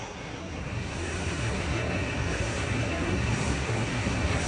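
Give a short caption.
A steady rushing noise.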